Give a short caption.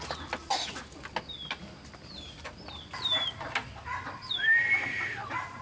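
A young goat kid bleating in short, wavering calls, against a bird chirping repeatedly in the background and chickens clucking.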